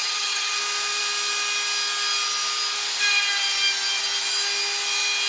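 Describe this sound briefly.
Handheld DeWalt electric router running with a steady high whine, its bit cutting into the edge of a high-density polyethylene cutting board.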